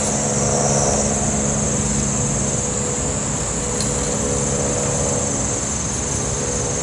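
Steady, high-pitched chorus of insects singing, with no break.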